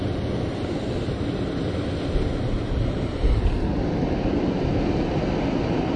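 Steady rush of flowing river water, with wind buffeting the microphone in a few low thumps in the middle.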